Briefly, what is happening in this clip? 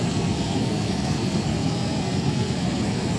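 A steady low rumbling noise with no distinct events in it.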